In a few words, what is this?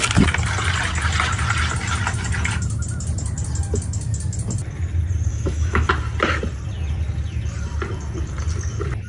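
batter mixing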